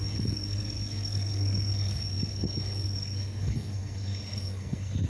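An insect singing one steady high-pitched note that breaks off about three and a half seconds in and returns briefly, over a low steady hum and a few soft thumps.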